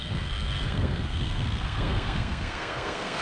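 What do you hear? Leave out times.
Wind buffeting the microphone over the steady wash of sea surf.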